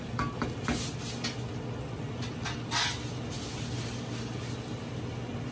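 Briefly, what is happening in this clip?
Wooden spatula stirring a thick, chunky stew in a metal pot, with scattered knocks and scrapes against the pot, over a steady low hum.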